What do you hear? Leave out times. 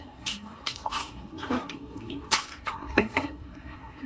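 Crisp panipuri shells being cracked open and stuffed with filling by hand, with wet splashes and drips as they are dipped into the spiced water.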